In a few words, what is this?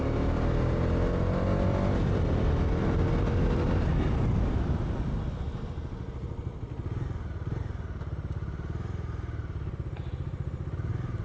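motorcycle engine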